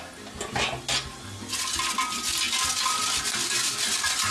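Cooked potato wedges being tossed in an air-fryer basket: a few separate knocks, then from about two seconds in a quick run of scraping, rattling and clinking against the basket.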